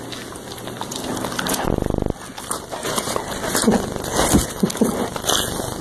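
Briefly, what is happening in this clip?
A dog snuffling and licking right at the phone's microphone, with wet clicking mouth sounds.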